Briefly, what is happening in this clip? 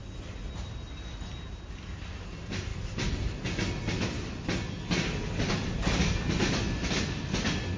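Covered hopper cars of a freight train rolling over rail diamond crossings, their wheels clacking sharply and in quick runs as each set of wheels hits the crossing gaps, over a steady low rumble.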